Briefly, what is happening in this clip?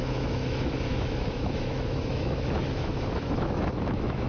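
Kawasaki Ninja 500R's parallel-twin engine running at steady revs under way, with wind rushing over the microphone.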